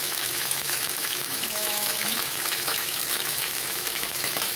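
Whole round scad (galunggong) frying in hot oil in a pan: a steady sizzle with many small crackling pops.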